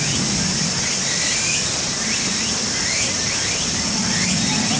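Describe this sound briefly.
Steady high-pitched chirring of insects, with a low murmur that swells and fades beneath it.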